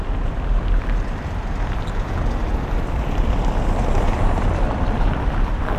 Berlin: Vermessungspunkt Friedel- / Pflügerstraße - Klangvermessung Kreuzkölln ::: 29.05.2012 ::: 13:18